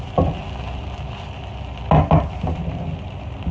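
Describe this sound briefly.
Wooden spatula stirring cooked rice in a metal pot.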